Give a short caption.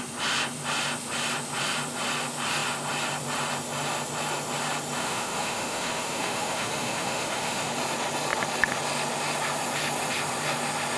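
Gaahleri GHAD-39 airbrush spraying.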